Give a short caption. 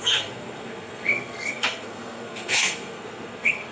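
Alexandrine parakeets calling: a run of short rising whistled notes and brief screeches.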